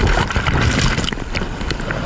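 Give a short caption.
Sea water rushing and splashing against a GoPro at water level on a bodyboard.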